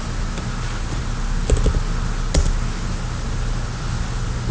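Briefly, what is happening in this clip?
A few scattered keystrokes on a computer keyboard over a steady low hum.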